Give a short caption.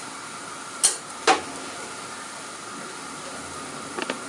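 Light metallic clicks and knocks of kitchen utensils and cookware over a steady faint hum.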